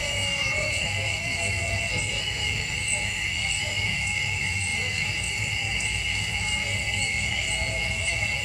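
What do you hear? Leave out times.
Steady chorus of insects: continuous shrill high tones.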